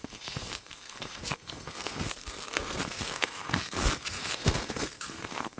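Wide hunting skis crunching and scraping through dry, frozen snow in steady strides, getting louder as the skier comes closer.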